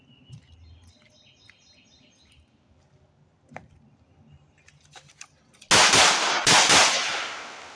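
Four shots from a Walther PPQ SC subcompact 9mm pistol fired one-handed, in two quick pairs under a second apart, about five and a half seconds in; the echo rings on and fades over the following second or so.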